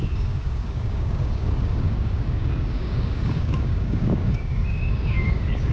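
Wind buffeting an action camera's microphone while it moves along a street, a steady low rumble. A few short high chirps sound faintly above it.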